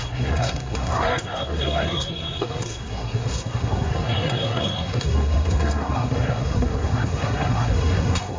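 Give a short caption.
Busy street-food market hubbub: many voices talking over a low engine rumble from traffic that swells and fades, with scattered short clicks.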